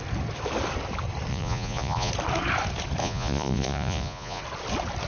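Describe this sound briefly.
Wind rumbling on the microphone outdoors, with a few faint scattered clicks.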